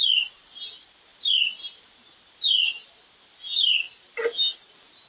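A bird calling one short, high, falling note over and over, about once a second. A brief lower chirp comes about four and a half seconds in.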